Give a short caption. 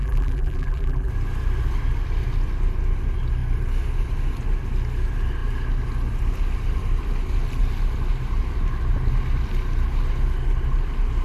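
Steady engine drone with a faint whine from a harbour tug pushing against the side of a large container ship, under a constant low rumble of wind buffeting the microphone.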